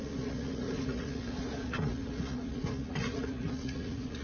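A few faint, light knocks and clinks of kitchen utensils and cookware over a steady low hum.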